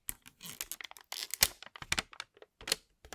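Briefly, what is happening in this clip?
Paper packaging of a Google Pixel phone case being torn open, slid apart and unwrapped by hand: irregular tearing, rustling and crinkling with sharp clicks.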